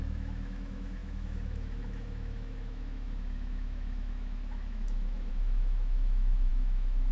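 Motorhome driving along, heard from inside the cab: a steady engine hum with road noise. About five seconds in, a deep low rumble grows louder.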